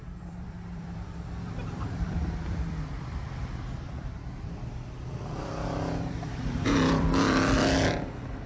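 Car engines running at idle with a steady low rumble, then a louder, higher engine surge lasting just over a second, about six and a half seconds in.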